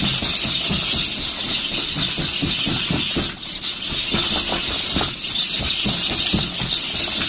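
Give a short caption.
Hobby servo motors of a 3D-printed hexapod robot whining and chattering with rapid small clicks as it walks.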